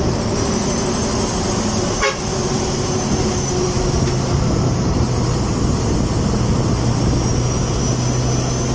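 A moving road vehicle's engine running steadily with road and wind noise as it travels along, with one short sharp knock about two seconds in.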